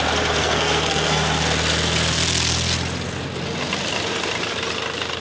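Heavy engine of a tracked armoured vehicle running steadily as it drives, a deep even hum with a noisy rumble over it, fading out near the end.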